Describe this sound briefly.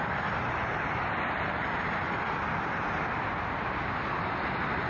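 Steady, unbroken vehicle noise at an even level.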